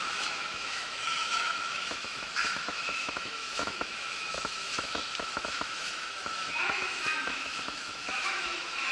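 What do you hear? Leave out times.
Indistinct voices echoing through a train station corridor, over a steady high hum.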